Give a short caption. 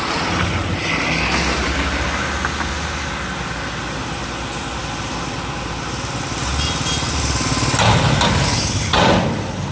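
Heavy diesel engines of a tipper truck and a Tata Hitachi excavator running steadily, with a few sharp knocks.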